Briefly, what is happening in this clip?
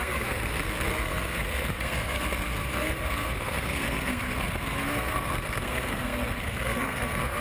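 Offshore racing powerboat engines running flat out, a steady engine drone over a heavy rush of wind and water spray.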